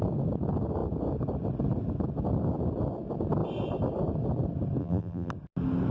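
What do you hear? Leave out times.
Steady rush of wind and road noise in a moving car.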